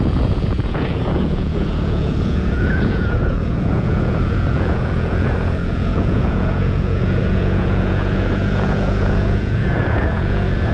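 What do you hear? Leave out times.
Motorcycle engine running at a steady speed while riding, with wind rushing on the microphone.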